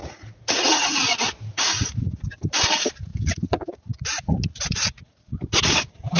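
Cordless drill-driver run in short bursts, driving screws to fit a grille over a Land Rover Freelander headlight, with rubbing and handling noise between runs.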